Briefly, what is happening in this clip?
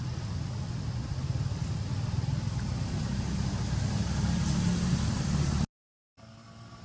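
Steady low outdoor rumble, broken by three brief silent gaps.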